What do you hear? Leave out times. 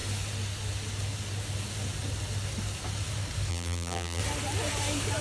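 Vegetables sizzling in hot oil in a small metal pan while being stirred and scraped with a metal ladle.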